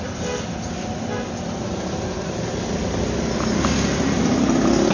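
A steady low rumble that grows louder over the last couple of seconds, with a few light clicks as a black plastic cover is handled and fitted onto the machine's housing.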